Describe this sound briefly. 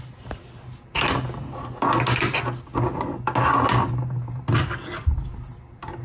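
Small plastic toy accessories being handled and set down on a plastic Bluey Hammerbarn playset.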